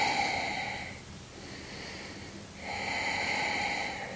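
A woman's slow, audible breaths, two long breaths: one fading out about a second in, the next from near three seconds until just before the end. They are the deliberate, controlled breathing of someone holding a yoga bridge pose.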